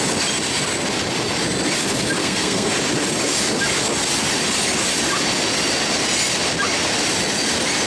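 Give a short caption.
Two freight trains rolling past side by side, a loaded coal train of hopper cars and an intermodal train of trailers on flatcars.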